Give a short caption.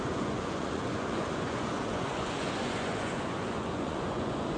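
Ocean surf breaking and washing in over the sand, a steady rushing that swells in hiss a few times as waves come in, with wind buffeting the microphone.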